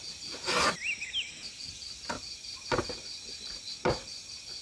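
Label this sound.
insects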